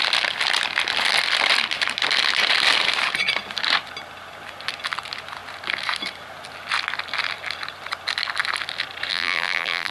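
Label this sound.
plastic wrapper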